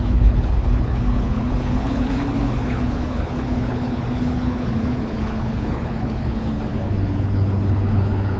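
Steady city traffic rumble with a few long, held low notes underneath that change pitch a couple of times.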